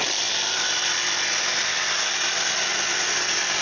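Electric jigsaw cutting straight along a marked line through a plywood board: a steady, high buzz from the motor and the reciprocating blade.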